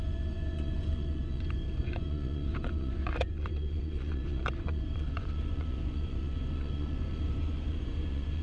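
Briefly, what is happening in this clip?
Helicopter in flight heard from inside the cabin.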